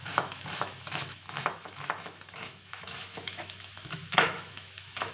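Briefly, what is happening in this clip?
Kitchen knife slicing red onions on a plastic cutting board.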